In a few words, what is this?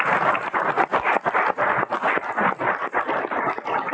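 applause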